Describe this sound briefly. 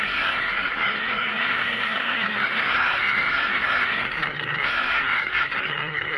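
Citroën Saxo VTS rally car's engine heard from inside the cabin while it is driven hard on a twisty tarmac stage. The revs keep rising and dropping through corners and gear changes, over loud road and cabin noise.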